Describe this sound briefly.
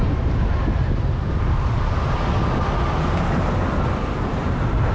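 Busy city street noise: steady road traffic, with a crowd's voices mixed in.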